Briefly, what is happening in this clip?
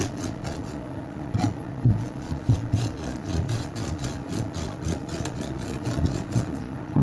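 Mezzaluna rocked back and forth through diced vegetables on a wooden cutting board: a continuous scraping and chopping of the blade on the wood, with sharper knocks every so often.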